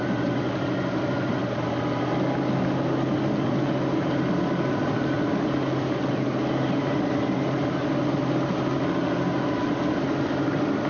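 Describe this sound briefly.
Engine of a 20-foot Hydrodyne ski boat running steadily under way, a constant drone that holds one pitch throughout.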